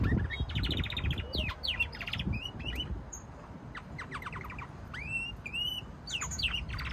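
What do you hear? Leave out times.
Pet canaries singing in a cage.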